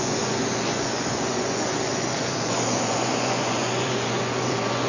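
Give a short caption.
Steady hiss of air from a gravity-feed automotive paint spray gun laying down base coat, over the continuous hum of the blowers that inflate and ventilate an inflatable spray booth.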